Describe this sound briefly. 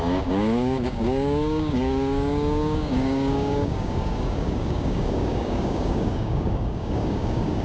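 KTM 300 XC-W two-stroke single-cylinder dirt bike engine revving up and down under riding, with heavy wind rush on the helmet-mounted microphone.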